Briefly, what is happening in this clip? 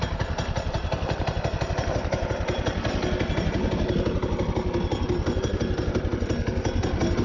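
Mini bike engine running, first with a fast, even pulse.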